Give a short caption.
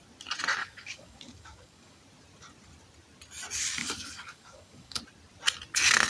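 Glossy pages of a CD booklet being turned by hand: a few faint paper swishes and rustles.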